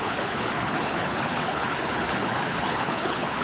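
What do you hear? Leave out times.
Steady rushing outdoor background noise.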